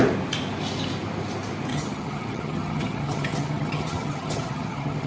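A metal two-handled wok set down on a table with one sharp knock just after the start, then scattered light clicks and scrapes as fingers pick through the fried sparrows in the pan.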